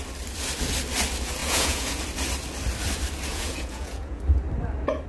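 Thin plastic bag rustling and crinkling as eggplants are handled inside it, stopping about four seconds in; after that, two short light knocks.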